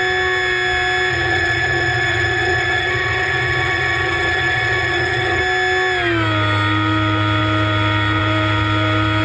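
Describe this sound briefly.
ParkZone Icon A5's electric motor and propeller running at throttle, heard from the onboard camera as a steady high whine with several overtones.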